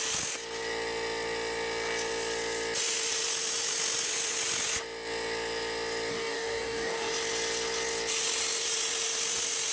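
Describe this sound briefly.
Handheld plasma cutter cutting steel plate: a steady, high-pitched buzzing hum with a hiss of air and arc that swells and eases in spells as the torch works along the cut, with a few brief breaks.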